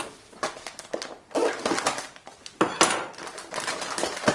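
A small cardboard toy-set box being handled and opened: cardboard scraping and rustling, with several sharp clicks, the loudest about three seconds in.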